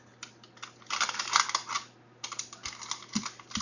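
Quick, light clicks and faint rustling made by hand at a desk, in two short clusters about a second apart.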